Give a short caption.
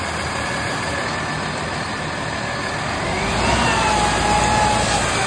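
Truck-mounted crane's engine running steadily.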